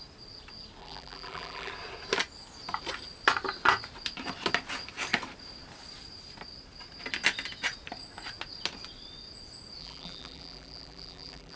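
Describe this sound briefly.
Leather being cut on a plastic cutting mat with a rotary cutter and a steel ruler: scattered taps and knocks with a few short scraping runs. A steady, high insect trill carries on underneath.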